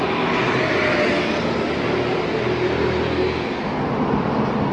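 City street traffic noise: a steady hum of vehicle engines and tyres, a little louder about half a second in.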